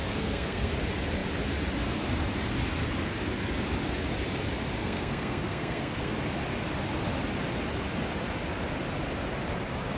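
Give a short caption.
Shallow creek cascading over sandstone rock ledges: a steady hiss of rushing water.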